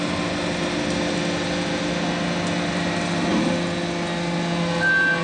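Hydraulic power unit of a Y81-4000 metal-chip briquetting press running steadily during a pressing cycle, a constant mechanical hum. A thin high whine joins in about four and a half seconds in.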